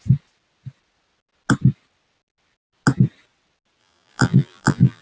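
Computer mouse button clicked several times, each click a quick press-and-release pair. A soft tap comes near the start, then the pairs arrive more closely together toward the end.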